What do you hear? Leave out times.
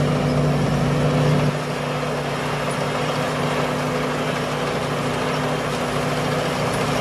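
Rice combine harvester running under load while cutting and threshing rice.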